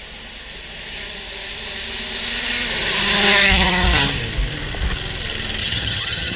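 A rally car approaching at speed, its engine growing steadily louder, then passing close about three seconds in with a quick drop in pitch. Two short bangs follow as it moves off up the road.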